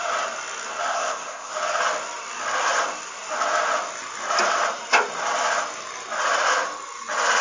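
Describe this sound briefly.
Stick (arc) welding on 1/8-inch steel plate at high amperage: the electrode arc runs with a steady hiss.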